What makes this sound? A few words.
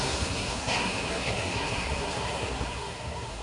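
traffic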